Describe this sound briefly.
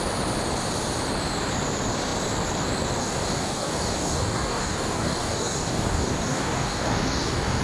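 Airflow rushing over a Bixler 2 RC plane's onboard camera in flight, with a high whine from its brushless motor and propeller.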